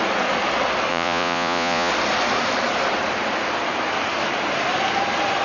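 Steady rushing wash of canal water churned by passing motorboats.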